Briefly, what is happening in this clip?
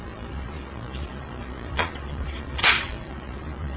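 A handful of short, sharp clicks or knocks.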